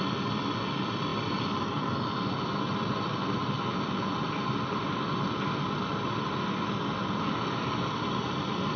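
Gas brazing torch burning with a steady, even hiss while its flame heats a copper pipe joint at a refrigerator compressor.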